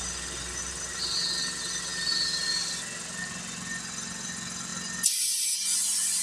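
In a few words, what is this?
air hiss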